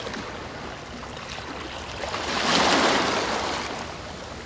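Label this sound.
water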